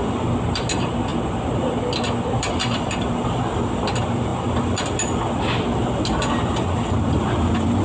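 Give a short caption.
Hand tools clicking and tapping against metal on a vehicle's underside, about fifteen sharp irregular clicks over a steady low hum.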